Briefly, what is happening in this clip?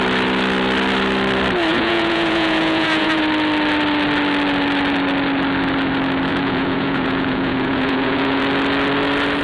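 Triumph Sprint ST three-cylinder engine idling steadily.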